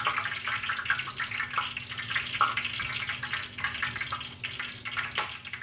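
Cooking oil heating in a nonstick pan on a gas stove, crackling with a dense, irregular patter of small pops and an occasional sharper crack.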